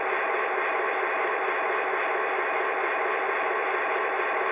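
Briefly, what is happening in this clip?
Diesel locomotive engine sound played by the QSI Quantum sound decoder of an HO-scale Atlas Fairbanks-Morse Train Master, heard through its small onboard speaker.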